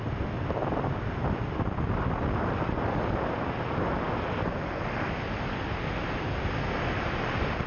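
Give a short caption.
Steady wind rush on the microphone of a moving Triumph Tiger 800 XRx motorcycle.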